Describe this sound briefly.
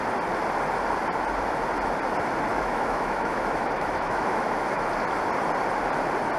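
Fast-flowing mountain river running high, a steady even rush of water.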